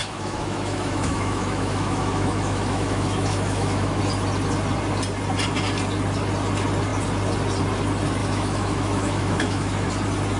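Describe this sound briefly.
Aquarium water pump and filter running: a steady low hum with rushing water, and a few light clicks.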